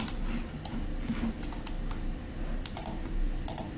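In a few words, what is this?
keyboard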